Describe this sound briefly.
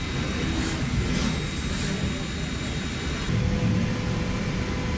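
CNC mill-turn machine running steadily as it cuts gear teeth on a steel crankshaft, a constant machine noise with a faint high whine and a few short hisses.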